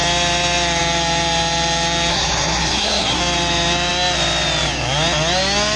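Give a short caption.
Husqvarna 576 XP two-stroke chainsaw cutting through a large maple trunk, its pitch dipping and recovering several times as it bogs in the cut.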